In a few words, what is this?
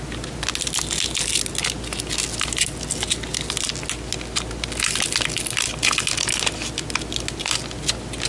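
foil wrapper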